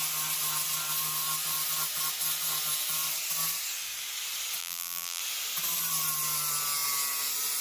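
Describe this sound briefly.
Angle grinder with an abrasive disc grinding down weld beads on a car's steel sill panel, the motor's pitch dipping as it bites into the metal.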